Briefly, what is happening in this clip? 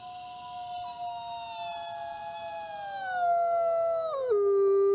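Gray wolf howling.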